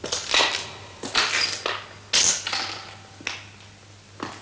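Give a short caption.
Wooden slats of a basement partition knocking and cracking as they are wrenched by hand.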